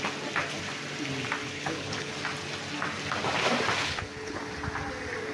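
Crackling and rustling of a plastic-lined landing net, with a run of small sharp clicks, as a large caught fish lying on it is held down and unhooked with pliers; a denser burst of rustling comes about three and a half seconds in.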